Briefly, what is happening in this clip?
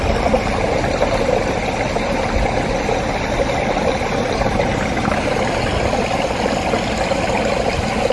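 Small stream flowing: a steady rush of running water.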